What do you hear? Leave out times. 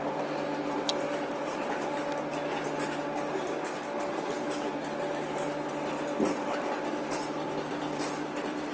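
Freight train of covered wagons rolling past.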